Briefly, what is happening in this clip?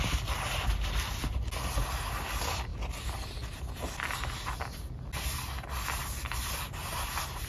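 Paper sticker sheets rustling and sliding against each other as they are fanned out and shuffled by hand.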